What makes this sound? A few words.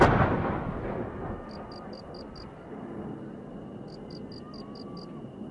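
firework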